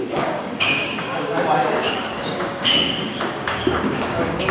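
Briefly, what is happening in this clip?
Table tennis rally.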